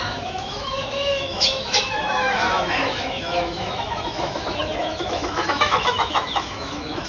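Chickens clucking, several birds calling over one another, with a quick run of clucks about six seconds in and a louder call falling in pitch near the end.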